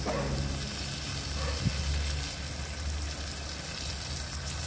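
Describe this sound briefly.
Sliced onions, green chillies and pandan leaves sizzling in hot oil in a clay pot, stirred with a coconut-shell ladle.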